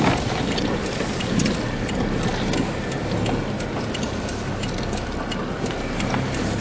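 A vehicle driving over a rough, sandy dirt track, heard from inside the cabin: steady engine and tyre rumble with frequent small rattles and knocks as the body jolts over the bumps.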